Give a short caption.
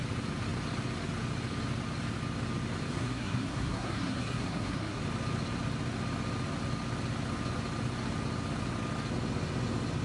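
Fire engines' diesel engines running steadily with a constant hum.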